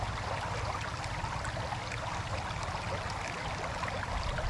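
Steady rush of a shallow river's brown water flowing fast past the bank.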